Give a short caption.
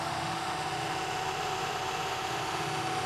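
Small milling machine running steadily with many constant tones while an end mill cuts vertical slots in a brushed 540 motor armature.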